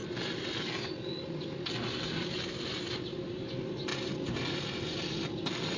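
Stick (arc) welding on a steel window grill: the arc crackling and sizzling steadily, with a few short breaks as the electrode is lifted.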